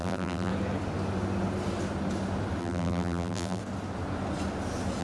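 Steady low hum under a dense, even background rumble of a crowded hall, with a few brief soft rustles or clinks.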